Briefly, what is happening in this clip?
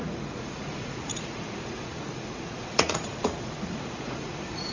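Hand tools on plumbing.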